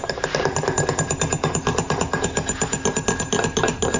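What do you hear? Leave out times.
Foundry rapping tool rattling rapidly against a steel rap rod set in the pattern, worked all the way around it.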